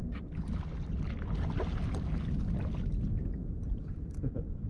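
Water lapping against the hull of a small metal dinghy drifting at sea, with wind on the microphone and a few faint clicks.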